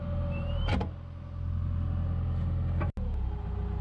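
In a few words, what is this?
excavator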